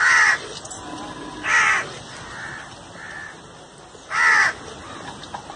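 A crow cawing three times, each caw short, hoarse and falling in pitch, about two seconds apart.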